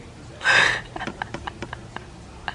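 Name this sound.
breathing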